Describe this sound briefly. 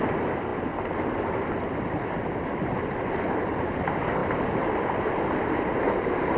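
Steady rush of seawater washing against shoreline rocks, mixed with wind across the microphone.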